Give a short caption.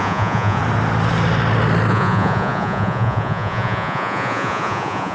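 Road traffic noise: steady tyre and engine noise of moving vehicles.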